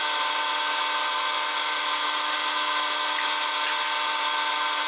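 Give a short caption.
Microwave oven running, a steady hum made of several held tones.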